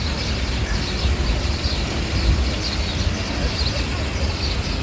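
Busy outdoor plaza ambience: a crowd murmuring with a constant low rumble of wind on the microphone, and small birds chirping repeatedly above it.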